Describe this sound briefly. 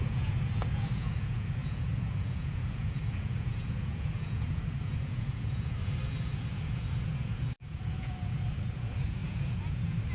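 Outdoor background noise: a steady low rumble.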